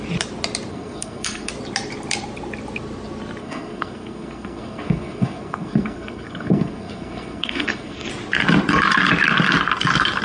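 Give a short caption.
Kitchenware clinking and knocking in short separate strikes.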